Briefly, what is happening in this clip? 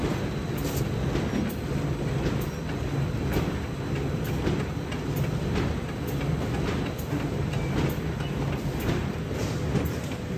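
Automatic folder-gluer for corrugated cardboard boxes running.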